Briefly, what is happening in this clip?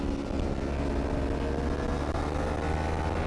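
Kawasaki ZX-25R's 249 cc inline-four engine running at high revs while riding, its pitch rising and falling with the throttle. A steady rumble of wind on the microphone runs underneath.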